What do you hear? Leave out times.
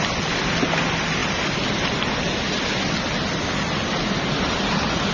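Steady rushing of river water pouring through a weir's sluice gates and churning below it.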